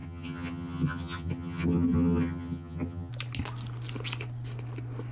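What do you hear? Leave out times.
Close-miked chewing and biting of breaded vegetarian chicken strips.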